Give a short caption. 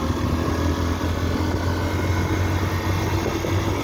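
Motorcycle engine running under way, its note rising again and again as the bike accelerates and easing off between pulls.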